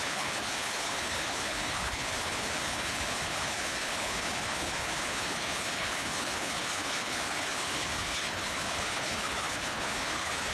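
A hailstorm with heavy rain: a steady loud hiss of downpour on bare ground, with scattered small ticks of hailstones striking.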